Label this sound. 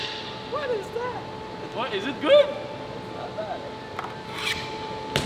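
hockey stick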